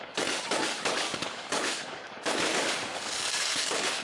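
Consumer fireworks going off in quick succession: about seven sharp bangs, irregularly spaced, each trailing off in a hissing decay as the white stars burst.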